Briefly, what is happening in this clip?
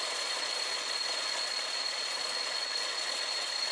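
Metal lathe running while a parting tool cuts through the steel tube of a tractor PTO driveline: a steady machining noise with a high, even whine.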